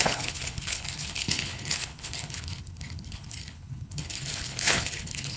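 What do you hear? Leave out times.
Thin gold foil flakes crinkling and tearing as they are handled, in irregular crackles.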